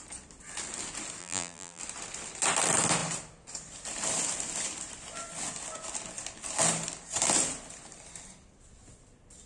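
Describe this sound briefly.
A large plastic courier mailer bag crinkling and rustling as it is handled and torn open, in irregular bursts with a few sharp crackles.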